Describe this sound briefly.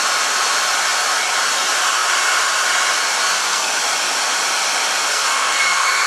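Handheld hair dryer running steadily, blowing on a freshly mounted squirrel's fur to dry it, with a thin steady whine over the rush of air.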